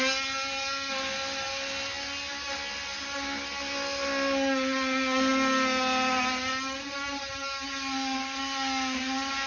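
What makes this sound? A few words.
oscillating multi-tool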